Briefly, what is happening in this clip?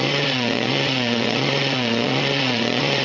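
111cc chainsaw power head driving a portable winch, running under load as it drags a log.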